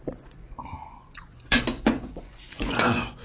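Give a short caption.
Instant noodles being slurped and chewed.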